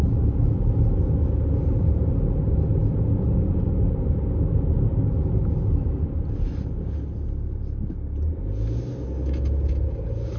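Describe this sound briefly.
Steady low rumble of a diesel vehicle driving, engine and road noise together.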